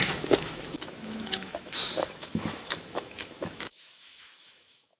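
Close-miked eating sounds: wet mouth clicks, biting and chewing as meat is bitten off a cooked goat head. The sounds cut off suddenly about four seconds in.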